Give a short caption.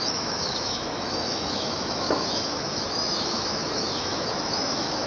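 A flock of swifts screaming: many short, high calls overlapping in a continuous chorus.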